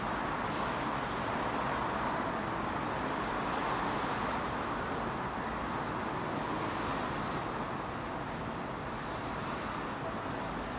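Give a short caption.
Outdoor ambience.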